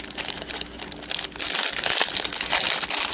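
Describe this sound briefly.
Clear plastic bag crinkling and crackling in irregular bursts as hands handle and unwrap a small bagged soap sample.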